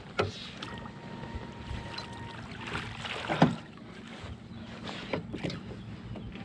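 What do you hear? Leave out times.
Sounds aboard a small fishing boat sitting on calm water: a steady low hum under occasional knocks and clunks.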